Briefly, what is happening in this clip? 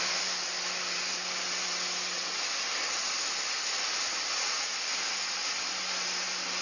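Hv3 steam locomotive blowing off a steady hiss of steam.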